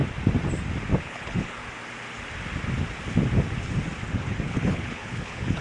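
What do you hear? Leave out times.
Gusty wind buffeting the microphone over a steady rushing background of wind.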